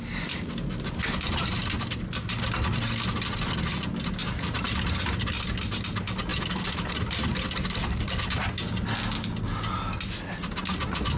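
Metal clicking and rattling as a motorcycle's exhaust pipes are twisted and worked apart by hand at a slip joint, over a low steady hum.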